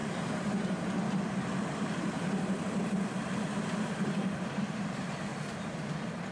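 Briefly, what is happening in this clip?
TTC Line 1 subway train running on open track: a steady rumble of wheels on rails that eases off.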